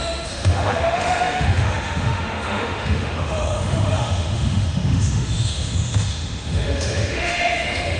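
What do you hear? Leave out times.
Basketball being bounced on a hardwood court in a large echoing hall, with repeated thuds and indistinct players' voices.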